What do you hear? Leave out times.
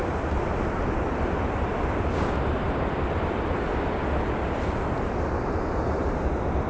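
Steady rushing of water pouring over a river dam's spillway gates, an even roar with a deep low rumble.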